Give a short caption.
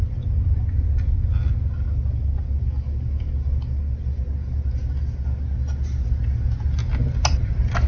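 Small plastic clicks and taps as wiring and connectors are worked back into a trolling motor's plastic head housing.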